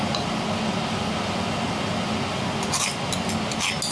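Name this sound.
spoon and mortar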